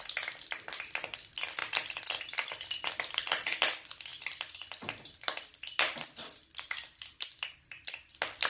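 Fenugreek seeds frying in hot oil in a wok, crackling with many irregular sharp pops.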